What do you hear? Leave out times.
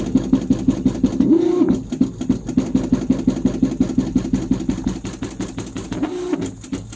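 JUKI PLK-J360 industrial programmable pattern sewing machine stitching at speed.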